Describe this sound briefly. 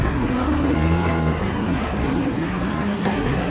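City bus engine and drivetrain heard from inside the passenger cabin as the bus pulls away.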